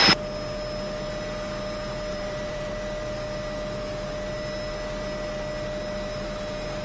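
MD500E helicopter in flight, heard from inside the cabin: a steady drone of turbine and rotors with a constant high whine.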